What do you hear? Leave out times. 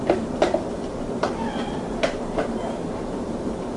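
A plastic container knocking and tapping against a glass baking dish as cornbread batter is shaken out of it.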